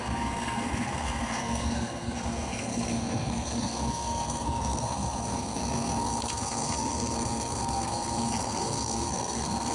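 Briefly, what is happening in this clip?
Homemade pulse motor running steadily on the bench: a continuous mechanical whir with a steady hum and a higher whine.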